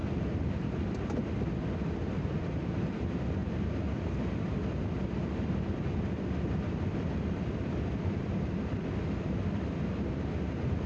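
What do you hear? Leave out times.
Steady road and wind noise inside a moving car, an even rushing with no pitched engine note standing out.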